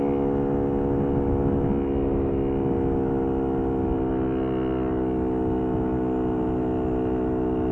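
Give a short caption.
Four-stroke moped engine pulling hard at a steady throttle, holding one nearly constant note with wind rush on the microphone.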